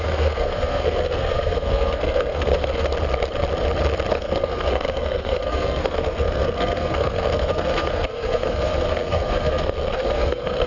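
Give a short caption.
Wind rushing over a handlebar-mounted camera's microphone on a road bike descending at high speed: a loud, steady roar with a low rumble.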